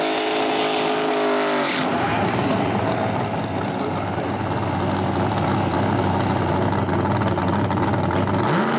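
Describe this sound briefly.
Pro Outlaw 632 drag-racing door cars, naturally aspirated 632-cubic-inch big-block V8s, running at full throttle on the strip.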